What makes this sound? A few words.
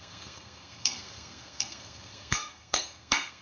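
spatula stirring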